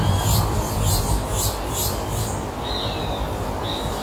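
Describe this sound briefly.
Outdoor evening ambience.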